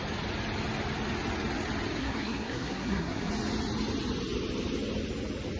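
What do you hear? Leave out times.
Large modern farm tractors, a John Deere and a Fendt among them, with their diesel engines running loud and steady as they drive past one after another.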